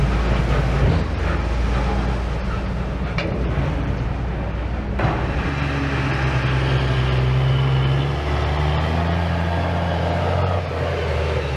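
Heavy farm tractor diesel engines working under load, a steady low drone whose pitch shifts partway through, with a few brief sharp knocks, fading out at the end.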